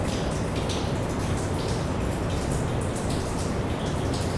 Valenciennes, France - Sewers, underground waterfall
Into the Valenciennes sewers, distant recording of an underground waterfall. Just near the waterfall, you can't hear you screaming as it's very noisy !
24 December 2018, 09:30